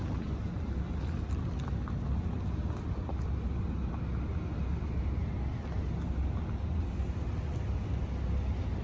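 Steady low rumble of a car rolling slowly, heard from inside the cabin.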